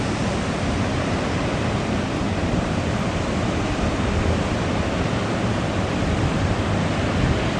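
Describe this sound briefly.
Wind buffeting the microphone over a steady rushing hiss, with no distinct events.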